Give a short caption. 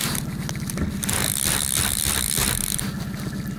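Fly reel's click-pawl ratchet clicking rapidly in spells as a hooked fish is played, pausing briefly a few times, over a steady low hum.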